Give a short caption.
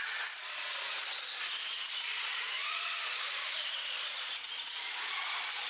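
Wheels of many inline skates rolling on tunnel asphalt in a loud, steady whirring rush, with rising and falling whines and echo from the tunnel walls.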